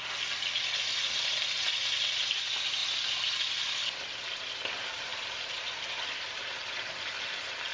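Raw chicken drumsticks sizzling in hot oil as they are laid into the pan to shallow fry, a steady crackling hiss that steps down a little about four seconds in.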